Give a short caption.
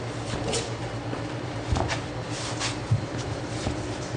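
Plastic dough tub being handled on a steel worktable: scattered knocks and rustles.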